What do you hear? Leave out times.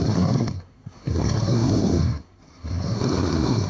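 French bulldog puppy snoring in its sleep.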